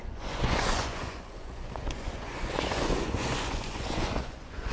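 Wind gusting across the microphone in light rain: a rushing hiss that swells and fades every second or so, with a few sharp ticks of raindrops.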